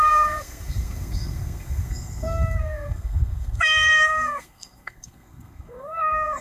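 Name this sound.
cat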